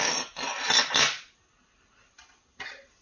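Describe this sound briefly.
Small metal clicks and taps from a Sargent lock cylinder and a plug follower being worked through it to push the plug out.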